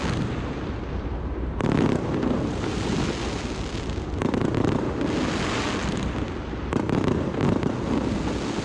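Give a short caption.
Aerial fireworks bursting in quick, overlapping succession: a continuous barrage of bangs and crackling with no pause.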